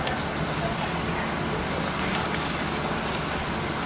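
Steady hiss and low hum of an old archival sound recording, with no speech.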